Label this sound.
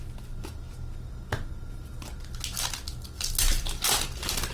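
card wrapper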